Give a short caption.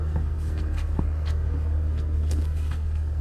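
Footsteps on wooden boardwalk planks, heard as scattered light clicks over a steady, low mechanical hum.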